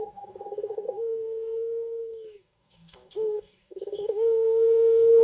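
Barbary dove (ringneck dove, Streptopelia risoria) cooing twice at close range. Each coo opens with a short rapid stutter and then stretches into a long, steady drawn-out note that drops in pitch at its end.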